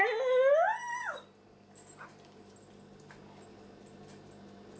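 Hungarian Vizsla puppy giving a short cry and then a longer high whine that rises and falls in pitch, lasting about a second and a half. Faint scattered clicks follow.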